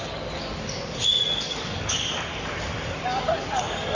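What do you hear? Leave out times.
Basketball game in a large, echoing gym: the ball bouncing and players and spectators calling out.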